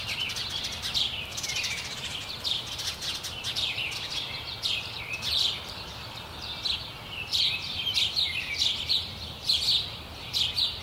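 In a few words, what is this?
birds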